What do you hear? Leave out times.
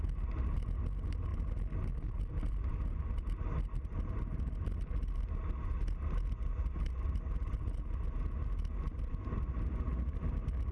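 Steady, loud wind rumble buffeting the microphone of a camera on a bicycle descending a mountain road at speed.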